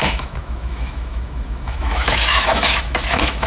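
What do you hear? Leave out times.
Thin paperboard from an ice cream box being handled, torn and creased by hand.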